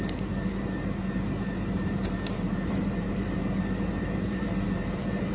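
Steady low machine hum, with a few faint light clicks and scrapes as a cake knife cuts a slice from a crumbly shortcrust tart topped with sliced almonds.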